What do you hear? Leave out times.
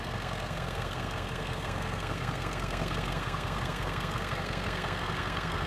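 Heavy-duty pickup truck's engine idling steadily.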